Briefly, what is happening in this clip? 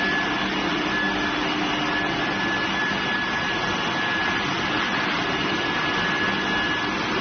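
Steel-billet induction heating furnace line running: a steady, loud machine noise with a constant high-pitched whine and a lower hum under it.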